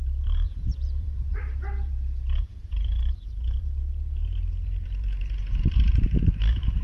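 Distant MTZ tractor's diesel engine pulling a deep-ploughing plough, a steady low drone, with wind rumbling on the microphone toward the end. A few short animal calls sound over it, one clearer about two seconds in.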